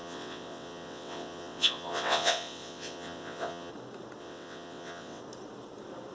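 Metal bottom plate of a Zorki 1 rangefinder camera unlocked and lifted off the body: a quick cluster of sharp metallic clicks and a short clatter about one and a half seconds in, then a single click and a few faint handling ticks.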